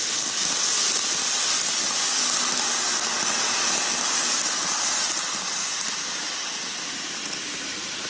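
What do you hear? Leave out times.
TOMIX N-gauge model trains, an Odakyu 4000-series and a 50000 VSE Romancecar, running past on curved track.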